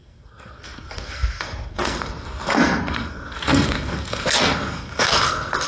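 Footsteps on a hard floor in an echoing concrete room, starting after a near-silent pause of about two seconds and settling into a regular walking pace of roughly one step every three quarters of a second.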